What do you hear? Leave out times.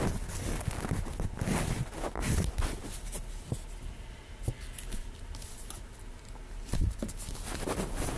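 Handling noise as a CD package is handled.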